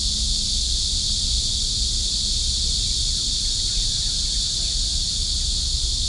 Zhonglu, Bade Dist., Taoyuan City - Birds and Cicadas
Birds and Cicadas, traffic sound